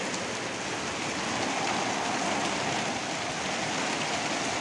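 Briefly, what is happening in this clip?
Heavy rain falling on a flat concrete rooftop, with drops splashing into puddled water in a steady hiss.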